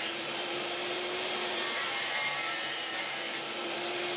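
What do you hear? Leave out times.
DeWalt DW715 12-inch chop saw (compound miter saw) running continuously while slicing a series of closely spaced kerfs into a laminate flooring plank to notch it out.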